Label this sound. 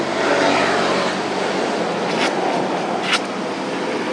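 vehicle engine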